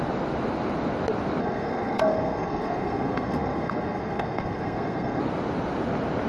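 Steady rush of flowing stream water, with about six short sharp clicks or taps in the first five seconds; the loudest, a little over two seconds in, rings briefly.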